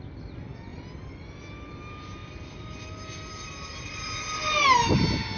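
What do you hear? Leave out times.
Multiplex FunJet Ultra 2 RC jet's electric motor and propeller whining in a high-speed flyby.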